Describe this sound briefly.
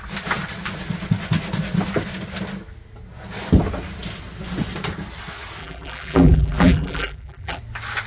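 Pre-moistened compost sliding and rustling as it is tipped from a black plastic tub into a plastic bowl planter.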